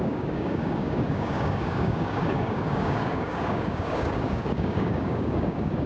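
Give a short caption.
Wind rushing over the microphone on the open top deck of a moving bus, with the bus engine running underneath.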